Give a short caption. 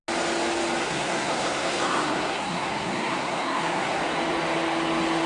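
Canister vacuum running steadily, sucking up sanding dust from a bare wooden floor through a long wand and floor nozzle, with a humming tone that comes and goes.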